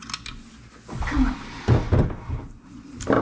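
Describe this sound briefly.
Clicks and knocks of a screwdriver and small metal parts being handled on a wooden table during assembly.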